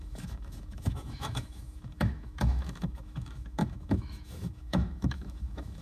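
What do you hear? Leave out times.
Plastic trim clips snapping as a center console side panel is pried loose with a plastic pry tool: a series of about five sharp snaps with smaller ticks and creaks between them. The clips sound violent as they let go.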